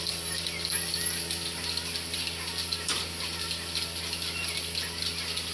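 Milking machine running on a cow: a steady hum with a light hiss of milk and air drawn through the cluster, and two short clicks, one about halfway and one near the end.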